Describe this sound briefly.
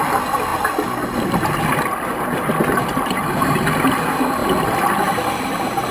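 Steady gurgling, sloshing water with a faint steady hum underneath.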